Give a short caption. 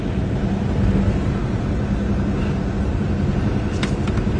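Steady road and engine noise heard from inside a car's cabin at highway speed, a low rumble with a steady hum.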